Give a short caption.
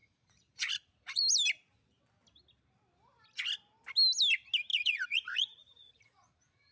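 Oriental magpie-robin singing: short phrases of whistles and quick runs of notes.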